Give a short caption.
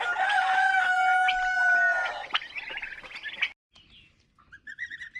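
Farmyard poultry chirping and clucking while a rooster crows.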